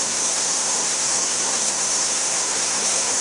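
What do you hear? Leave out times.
Steady rush of water pouring over a small erosion-control dam and through the rocky stream below it.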